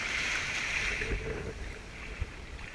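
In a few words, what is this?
waves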